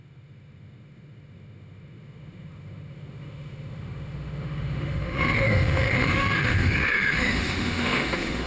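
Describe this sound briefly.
Norfolk Southern intermodal freight train approaching with a slowly building rumble.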